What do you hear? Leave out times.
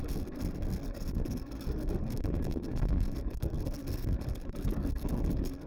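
Steady road and traffic noise heard from a bicycle-mounted camera while riding, with passing cars, wind buffeting the microphone and a faint steady hum.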